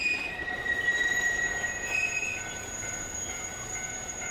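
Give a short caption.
Alishan Forest Railway train heard from aboard: the locomotive's low engine rumble.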